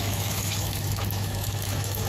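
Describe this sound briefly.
Salmon fillets sizzling faintly in oil in a frying pan, with a few soft clicks and scrapes as metal tongs turn the pieces over, all over a steady low hum.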